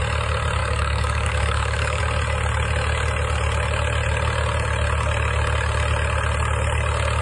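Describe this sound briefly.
Fordson E27N Major tractor engine running steadily under load as it pulls a trailed plough through the soil. The engine note stays even, without revving up or down.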